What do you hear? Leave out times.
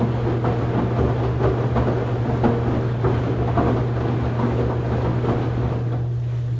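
Washing machine running.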